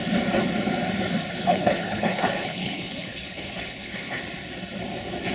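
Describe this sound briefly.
Distant rail traffic, heard as a faint, steady, low rushing noise that slowly fades.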